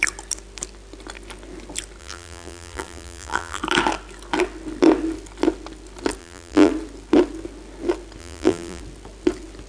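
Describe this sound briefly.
Close-miked chewing of a mouthful of Kyrgyz edible clay.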